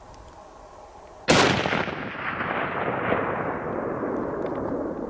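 .300 Weatherby Magnum rifle firing a single shot about a second in, followed by a long rolling echo that fades over about four seconds.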